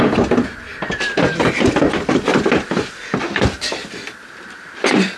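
A wooden door and its handle rattled and knocked: a quick, irregular run of knocks for about four seconds, then one more about five seconds in.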